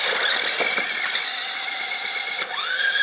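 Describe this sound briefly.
Small electric RC car's motor and gears whining at a high pitch as it drives over snow.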